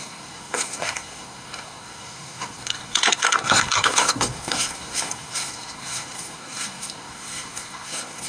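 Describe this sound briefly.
Rapid plastic clicking and rattling from the coolant expansion tank cap being screwed on and the antifreeze jug being handled.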